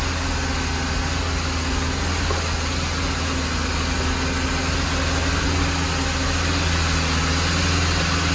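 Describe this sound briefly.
Engine and tyre noise of a car heard from inside the cabin while driving over a rough dirt road: a steady low drone.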